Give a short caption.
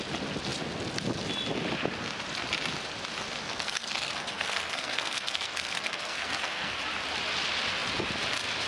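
Street traffic: a steady hiss of tyres on a wet, slushy road as trolleybuses and cars pass.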